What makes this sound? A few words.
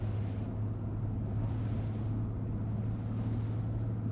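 outboard motor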